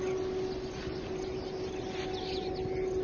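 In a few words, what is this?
cricket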